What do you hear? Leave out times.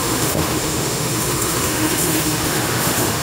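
Kitchen faucet sprayer spraying water into a stainless steel sink full of dish-soap suds: a steady, faint hiss of running water with fizzing and a few brief high crackles.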